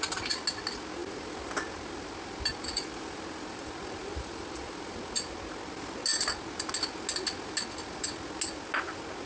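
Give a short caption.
Small glass bowls clinking and tapping against a stainless steel mixing bowl as spices and cornflour are tipped out.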